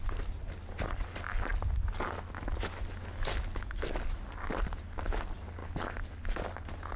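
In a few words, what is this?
footsteps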